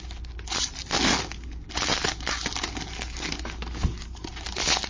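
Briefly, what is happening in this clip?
Foil trading-card pack wrappers crinkling and tearing as gloved hands rip them open, in irregular bursts, over a steady low hum.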